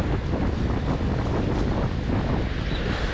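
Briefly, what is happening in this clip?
Wind buffeting the microphone during a bicycle ride: a loud, steady low rumble of air rushing over the mic.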